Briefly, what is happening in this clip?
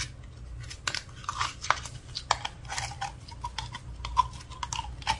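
Slime being squished and worked by hand, giving a quick run of small sticky clicks, pops and crackles.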